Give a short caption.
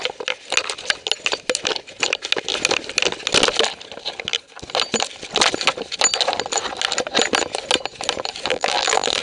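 Rapid, irregular jingling and clicking of metal tags and the camera rig strapped to a moving dog, rattling with each stride.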